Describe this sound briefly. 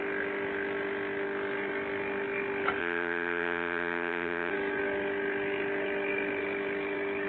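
Steady electrical hum made of several fixed tones.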